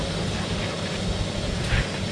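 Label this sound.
vacuum cleaner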